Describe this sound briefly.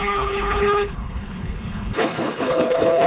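Steam locomotive whistles from several engines in turn.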